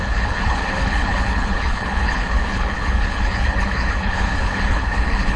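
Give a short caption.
Steady rush of airflow over the onboard camera of a rocket-powered model Me-163 Komet, with a steady whine underneath.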